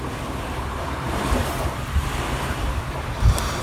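Wind buffeting the microphone outdoors, a low uneven rumble over a steady rushing hiss, with a stronger buffet near the end.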